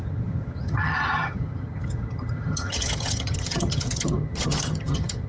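Crunching of crispy fried chicken being chewed close to the microphone: a quick run of sharp crackles from about halfway through, after a short breathy hiss about half a second in.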